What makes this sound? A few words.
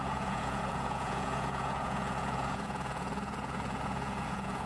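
helicopter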